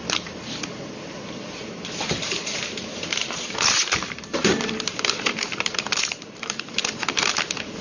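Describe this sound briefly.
Clear plastic vacuum bags crinkling and rustling as they are handled, in irregular clusters of crackles.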